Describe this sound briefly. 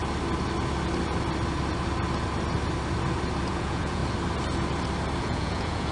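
Caterpillar C7 turbo diesel engine of a Chevrolet C8500 bucket truck idling steadily.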